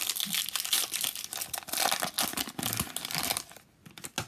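Foil Pokémon booster-pack wrapper being torn open and crinkled by hand, a dense crackling rustle that stops after about three and a half seconds.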